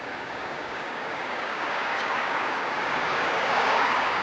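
EF66 electric locomotive hauling a container freight train, its running noise of wheels on rail growing steadily louder as it approaches.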